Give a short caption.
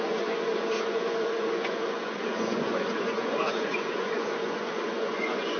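A steady mechanical hum at a constant pitch, with no knocks or sudden changes.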